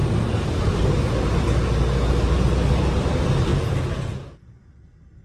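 City bus in motion, heard from inside the passenger cabin: a steady engine and road rumble that cuts off abruptly near the end.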